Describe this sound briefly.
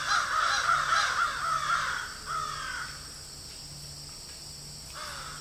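Cheetahs chirping.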